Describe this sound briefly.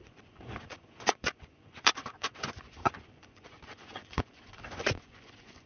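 Scattered small clicks and taps of hand tools and small metal parts being handled on a cloth-covered workbench, as transistors are unscrewed from a small heatsink and wiped with a rag.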